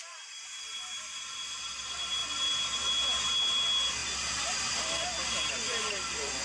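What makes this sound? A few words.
grease gun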